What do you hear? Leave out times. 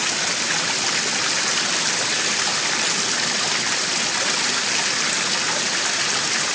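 Water from a small pond waterfall spilling steadily into a koi pond, an even splashing hiss.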